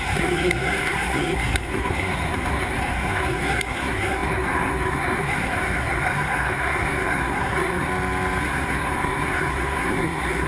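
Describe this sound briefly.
Suzuki sport motorcycle's engine running at speed on the open road, recorded on board with loud wind rush over the microphone.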